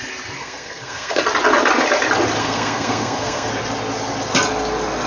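A 1.28-gallon-per-flush toilet flushing with its handle held down, water rushing into the bowl and swelling about a second in. About two seconds in, the Sanigrind Pro macerating pump starts up beneath it with a steady hum, pumping the flush water away.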